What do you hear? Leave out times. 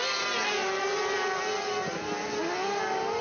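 Several kartcross buggies' high-revving motorcycle engines racing on a dirt track. The engines overlap, and their pitch rises and falls with throttle and gear changes as the cars pass.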